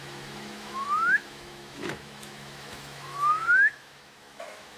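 A person whistling two short rising notes a couple of seconds apart, each gliding upward for about half a second, with a single click between them. A steady low hum runs underneath.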